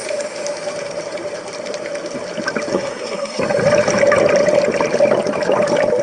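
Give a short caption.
Scuba regulator breathing heard underwater: a short hiss of inhalation through the regulator.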